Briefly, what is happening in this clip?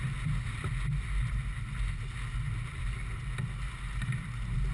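Water rushing and splashing past the hull of a J/24 keelboat sailing heeled over, with a gusting low rumble of wind on the camera's microphone.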